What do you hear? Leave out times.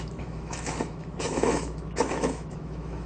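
Spicy jjolmyeon noodles being eaten with chopsticks.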